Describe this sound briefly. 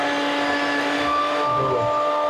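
Bajaj Elegance Ninja Series 500 W mixer grinder running with its steel jar fitted, a loud, steady motor whine at constant speed.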